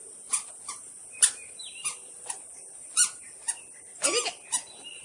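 About ten short, high squeaks at irregular intervals, roughly two a second, some with a brief slide in pitch.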